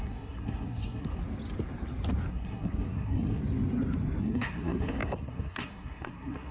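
A steady low rumble with a series of sharp knocks or clicks in the second half, several of them about half a second apart.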